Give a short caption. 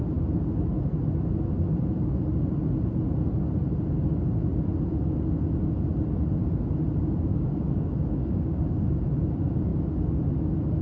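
Steady cabin noise of a Boeing 737-700 in flight on approach: a low, even rumble of the CFM56-7B turbofan engines and airflow over the fuselage, heard from inside the cabin.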